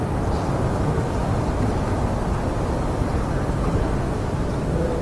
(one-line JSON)
{"title": "Berlin: Vermessungspunkt Friedel- / Pflügerstraße - Klangvermessung Kreuzkölln ::: 04.01.2012 ::: 01:50", "date": "2012-01-04 01:50:00", "latitude": "52.49", "longitude": "13.43", "altitude": "40", "timezone": "Europe/Berlin"}